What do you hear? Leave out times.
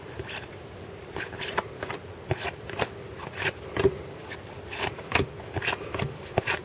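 A stack of 1992 Upper Deck baseball cards being flipped through one at a time by hand.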